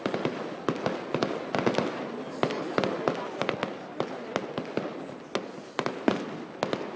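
Aerial fireworks shells bursting in a rapid, irregular run of bangs and crackles, with a louder report about six seconds in.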